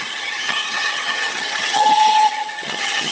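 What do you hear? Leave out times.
Steam locomotive getting under way.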